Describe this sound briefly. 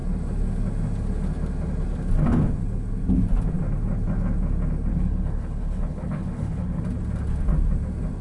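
Small elevated-rail sky capsule car running along its track, a steady low rumble and vibration from the cabin.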